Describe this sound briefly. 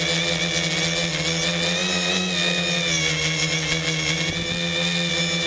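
Brushless motors and propellers of a V-tail tricopter, recorded from a camera mounted on the craft: a steady, loud multi-tone whine and buzz that drifts slightly in pitch as the throttle changes.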